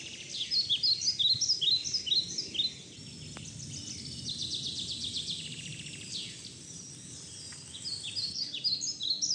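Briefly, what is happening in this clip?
Songbirds singing.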